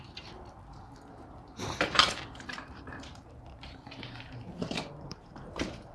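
Footsteps crunching and clinking over broken plaster, tile and wood debris on the floor: a few irregular steps, the loudest about two seconds in.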